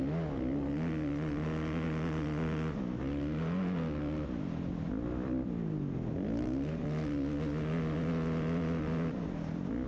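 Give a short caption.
Engine of an off-road race vehicle running hard over rough dirt, its pitch rising and falling again and again with the throttle.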